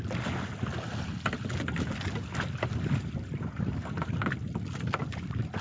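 Wind rumbling on the microphone over open sea, with water washing against a small outrigger boat and scattered light knocks and ticks.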